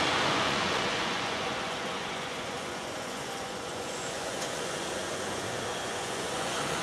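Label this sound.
train and cars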